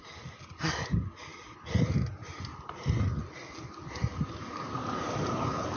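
A cyclist's heavy, labored breathing on a steep uphill climb: hard exhalations about once a second, one sharp gasp about half a second in. A steady hum swells in the second half.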